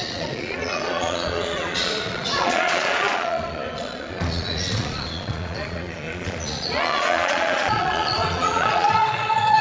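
Basketball game in a large sports hall: the ball bouncing, sneakers squeaking on the hall floor in short chirps, and players' and spectators' voices, all echoing.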